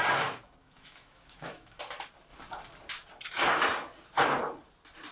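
A makeshift gate of corrugated metal sheeting on a wooden frame being pushed and dragged, giving noisy scrapes and knocks: a loud one at the start, scattered light knocks, then two loud scrapes a little past the middle.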